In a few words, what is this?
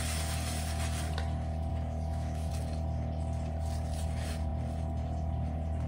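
bagel toppings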